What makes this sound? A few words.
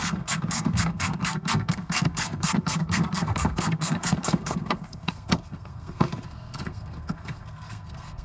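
ratchet wrench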